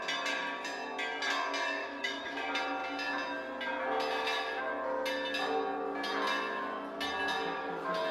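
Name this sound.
church bell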